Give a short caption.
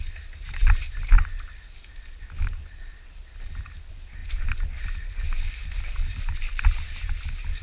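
Mountain bike rolling over a rough dirt trail: irregular knocks and rattles from the bike over bumps, over a steady low rumble of wind buffeting the microphone.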